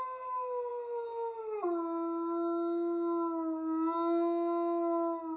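A large white dog howling: one long, unbroken howl that drops suddenly in pitch about two seconds in, holds the lower note steadily, then sinks a little as it ends.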